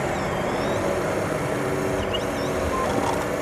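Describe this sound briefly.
Komatsu 270 RC excavator model working, its motors whirring in a steady hum with faint tones that shift and step as the boom and bucket move.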